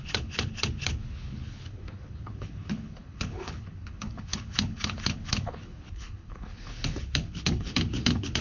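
Quick light clicks and taps, several a second, in three spells, over a low steady hum.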